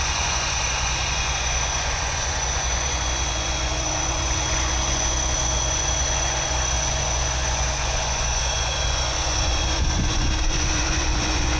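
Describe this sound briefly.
Align T-Rex 550E electric RC helicopter hovering and manoeuvring: a steady high whine from its electric motor and drive over the whir of the rotor blades, with little change in speed.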